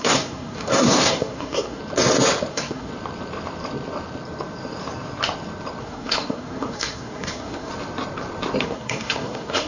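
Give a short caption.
A person eating stir-fried udon noodles with chopsticks: quiet chewing and scattered small clicks.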